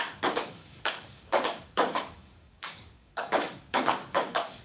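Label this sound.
table tennis ball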